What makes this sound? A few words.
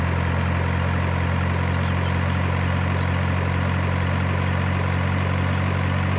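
truck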